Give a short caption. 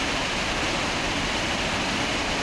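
Iguazu Falls roaring: a massive volume of water plunging into the gorge, heard close up as a steady, dense rush.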